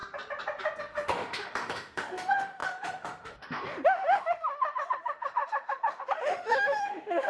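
Two people laughing hard, with a woman's loud high-pitched shrieks and squeals of laughter in quick runs.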